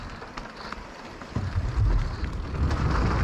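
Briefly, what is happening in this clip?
Mountain bike ridden along a dirt trail: tyres running over dirt and stones, with the chain and frame rattling in quick clicks.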